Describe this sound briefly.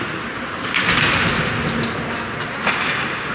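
Ice hockey play: skate blades scraping on the ice, with sharp clacks of sticks and puck several times.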